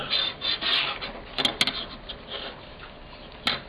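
A printed paper sheet rustling as it is handled, with a few sharp clicks as a small circuit board is picked up and moved on the work mat; the loudest click comes near the end.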